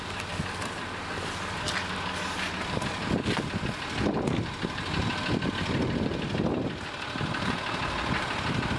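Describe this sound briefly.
Land Rover Discovery 3's 2.7-litre TDV6 V6 diesel engine idling.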